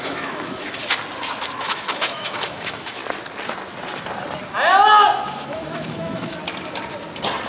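A person's loud shout, one rising-then-falling cry about four and a half seconds in, over a scattering of sharp clicks and knocks.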